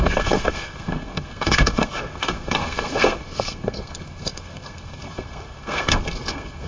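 Gear being handled in a small boat: sharp clunks about two seconds in and again about six seconds in, with lighter clicks and rattles between.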